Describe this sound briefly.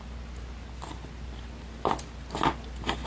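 Wooden craft sticks being handled and pressed together by hand.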